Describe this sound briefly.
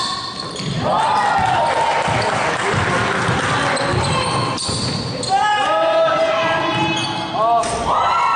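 Pickup basketball game in a gym: a ball dribbling on the hardwood floor, many short high-pitched sneaker squeaks, and players calling out indistinctly, all echoing in the large hall.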